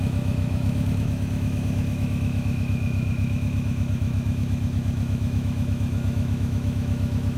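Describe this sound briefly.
Turbocharged Subaru WRX flat-four engine in a VW bus running steadily at idle, with a thin steady high whine over the engine note.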